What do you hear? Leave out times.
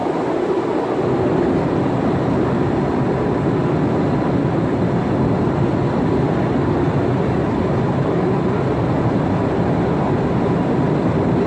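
Postojna Cave tourist train running steadily along its narrow-gauge track, a continuous rumble and rattle of the carriages and wheels on the rails.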